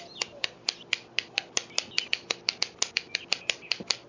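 Kitchen shears snipping apart the links of a string of homemade hot dogs. It is a fast, even run of sharp blade clicks, about four or five a second.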